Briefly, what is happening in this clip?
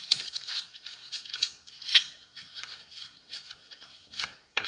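A sponge scrubbing hard and fast inside an old Black & Decker belt sander's opened housing, in quick, uneven scratchy strokes, wiping out caked sawdust.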